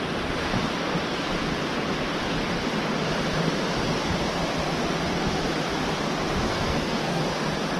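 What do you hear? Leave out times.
Steady, unbroken rush of ocean surf, mixed with wind.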